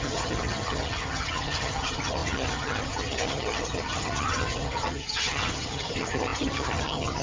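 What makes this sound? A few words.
water tap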